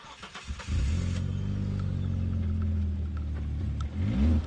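The Audi Allroad's 2.7-litre twin-turbo V6 comes in abruptly about a second in after a few clicks, then runs steadily at low revs. Near the end a short rev rises and falls.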